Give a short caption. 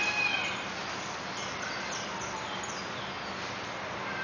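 Outdoor ambience: small birds chirping in short, high notes on and off over a steady hiss.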